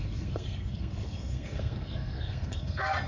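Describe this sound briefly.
Chickens pecking feed from metal troughs, a steady patter of short sharp clicks.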